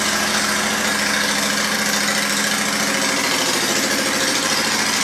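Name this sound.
motorcycle engine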